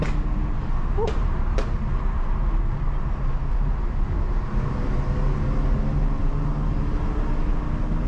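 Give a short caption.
BMW E46 325i's inline-six engine heard from inside the cabin, holding a steady note.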